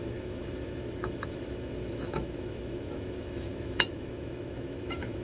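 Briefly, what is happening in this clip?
Steel Remington 700 bolt nose being test-fitted into the freshly cut recess in the barrel tenon. It gives a few faint metal clicks.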